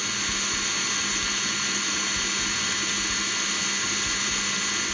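KitchenAid Artisan stand mixer running at top speed, its wire whisk beating egg whites and sugar into meringue in a glass bowl. The motor gives a steady whine.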